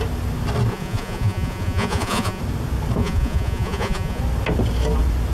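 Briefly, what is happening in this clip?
Metal tweezers clicking and tapping as superworms are set down on the enclosure floor.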